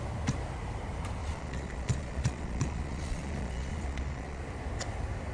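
A series of faint, sharp clicks at uneven intervals: a knife point pressing into and piercing the thin aluminium bottom of a drinks can to punch small holes.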